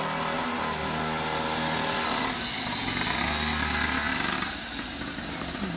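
Small engine of a mini pocket bike running under a child rider, its note shifting as he rides off. It drops away about four and a half seconds in as the bike moves away.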